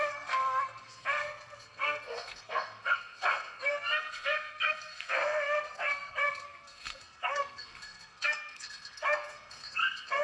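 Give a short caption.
A pack of beagles baying almost without pause, several voices overlapping: hounds giving tongue on a rabbit's trail.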